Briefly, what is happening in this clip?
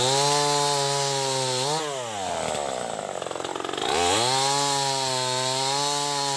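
Stihl 070 two-stroke chainsaw cutting dead wood.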